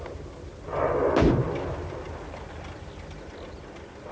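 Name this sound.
bangs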